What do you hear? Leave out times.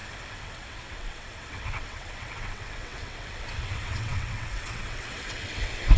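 Sea waves washing against a rock jetty, with irregular low bumps of wind or handling on the microphone.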